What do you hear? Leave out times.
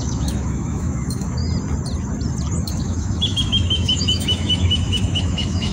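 Outdoor bird calls.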